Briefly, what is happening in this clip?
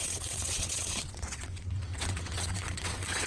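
Thin clear plastic bag crinkling as it is handled and opened.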